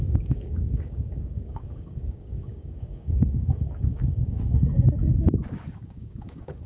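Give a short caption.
Small wooden fishing boat's engine running at a steady speed.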